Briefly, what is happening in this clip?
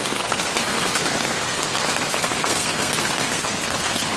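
Steady rain falling on hard surfaces, an even hiss with scattered sharp drop ticks.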